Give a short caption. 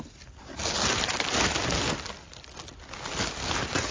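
Crunching and rustling from rummaging in a snowy dumpster full of cardboard boxes and plastic bags.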